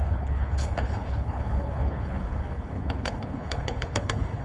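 Propane camp burner running with a steady low roar under a pot that has come to the boil. A quick run of sharp clicks comes about three seconds in.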